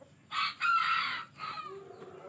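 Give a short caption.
Roosters crowing, with scattered clucking between.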